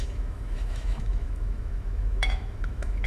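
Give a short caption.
A drink poured from a glass bottle into a ceramic mug: a clink of glass on the mug.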